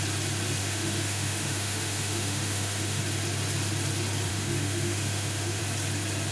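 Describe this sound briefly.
Steady kitchen noise at the stove: an even hiss of masala frying in a kadai over a gas burner, with a steady low hum under it.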